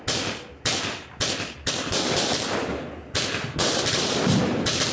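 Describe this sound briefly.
Pyro King 'Buck Fever' 25-shot consumer firework cake firing shot after shot.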